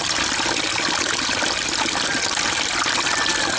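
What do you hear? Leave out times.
Steady trickling and bubbling of water in a home aquarium, from its circulating water and rising air bubbles.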